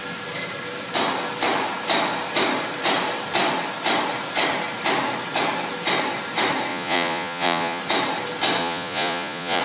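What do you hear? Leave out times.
3/8-inch four-flute rougher-finisher end mill slotting P20 steel full-width in a CNC mill under flood coolant: a steady hiss of cutting and coolant.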